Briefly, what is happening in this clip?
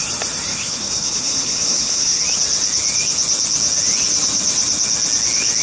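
High-pitched insect chorus.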